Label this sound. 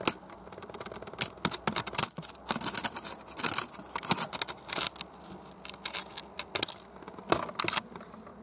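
clicks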